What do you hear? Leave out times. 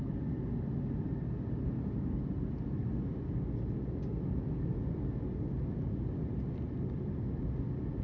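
Airbus A330-300 cabin noise on the ground before takeoff.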